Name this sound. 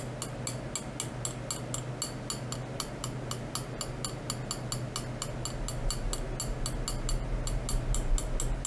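ultrasonic transducer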